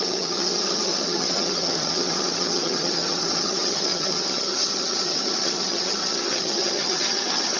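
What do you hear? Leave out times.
Cabin noise of a Škoda 15TR articulated trolleybus under way: a steady electric traction-motor hum with a slight waver, over road and tyre noise and a constant hiss.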